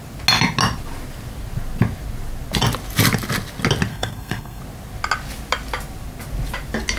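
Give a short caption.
Spoon clinking and scraping in a glass mug as thick yogurt and granola are stirred, with scattered sharp clinks of glass and cutlery.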